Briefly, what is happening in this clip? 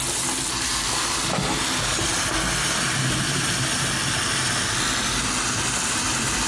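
Tap water running hard from a 1080-degree swivel faucet aerator into a bathroom sink basin: a steady hiss.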